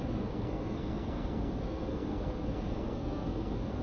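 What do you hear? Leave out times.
Steady low rumble and rushing air of an airliner's flight deck in flight.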